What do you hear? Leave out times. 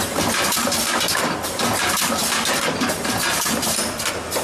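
Automatic paint-can spot welding and wire handle fitting line running: a dense, fast, irregular metallic clatter of tin cans and machine parts clicking and clanking, steady throughout.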